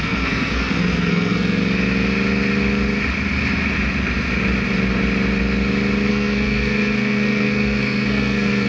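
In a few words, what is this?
motorcycle engine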